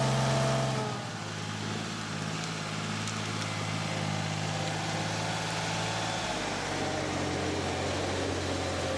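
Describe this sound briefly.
A chainsaw cutting through a log.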